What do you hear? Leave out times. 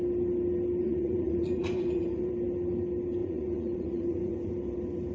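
A steady mechanical hum holding one pitch.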